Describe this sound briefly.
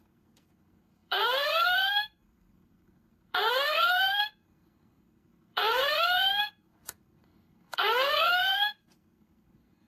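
Star Trek Enterprise intercom door chime toy playing the original-series red alert klaxon through its small speaker.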